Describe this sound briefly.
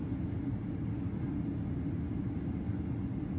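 Boeing 777-200ER cabin noise at a window seat beside the engine on approach: a steady low drone from the Rolls-Royce Trent 892 turbofan and rushing airflow.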